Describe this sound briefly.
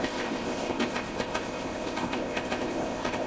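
Train passing close by.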